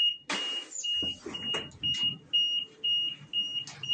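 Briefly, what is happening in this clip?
Door warning beeper on a Whoosh high-speed train sounding while the passenger door opens.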